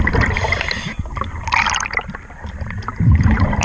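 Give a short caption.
Scuba diver breathing through a regulator underwater.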